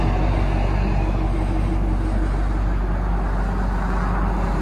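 2012 Chevrolet Camaro SS's 6.2-litre V8 idling steadily.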